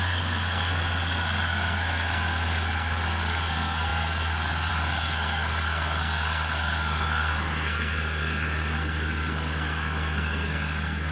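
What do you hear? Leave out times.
Truck engine idling steadily, a low even drone with no revving.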